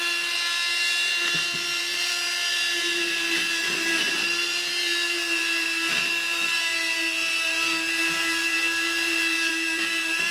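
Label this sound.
rotary tool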